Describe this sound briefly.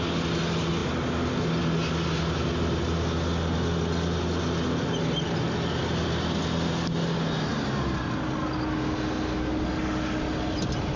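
Toro Groundsmaster 7210 zero-turn mower's engine running steadily under load with its rotary cutting deck, a continuous mechanical hum and whir.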